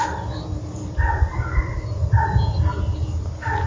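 A German shorthaired pointer whining faintly in short, repeated whimpers while standing held on the whoa command, over wind rumbling on the microphone.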